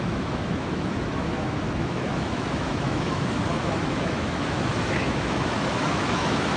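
Steady rush of ocean surf washing onto a sandy beach, with a brief low thud near the end.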